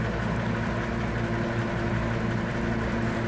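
Steady low background hum with a faint hiss, unchanging throughout; no distinct events.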